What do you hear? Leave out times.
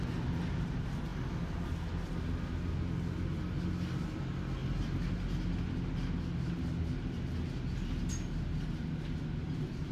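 Konstal 105Na tram running, heard from inside the car: a steady rumble of wheels on rail with the hum and a faint whine of its LTa 220 traction motors.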